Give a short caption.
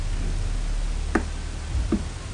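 Computer mouse clicking.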